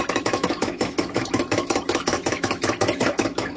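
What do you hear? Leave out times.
Wire whisk beating oil in a glass bowl, the metal wires clicking rapidly against the glass.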